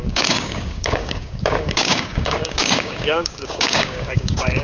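A string of gunshots at an uneven pace from a shouldered long gun during a 3-gun competition stage.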